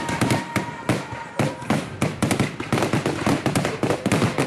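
Aerial firework shells bursting in a finale barrage: many sharp bangs and crackles in quick, irregular succession, several a second, overlapping throughout.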